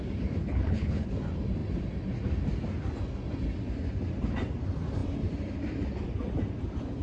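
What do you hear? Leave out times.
Canadian National manifest freight train's cars rolling past close by: a steady noise of steel wheels on rail, with a few sharp metallic clicks.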